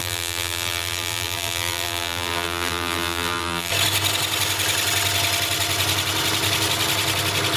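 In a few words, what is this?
wood lathe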